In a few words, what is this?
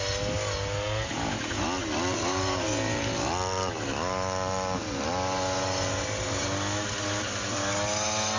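brush cutter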